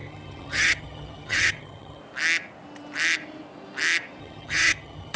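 Homemade signaling whistle blown in seven short, harsh, quack-like blasts, evenly spaced a little under a second apart. A sudden loud low rumble cuts in near the end.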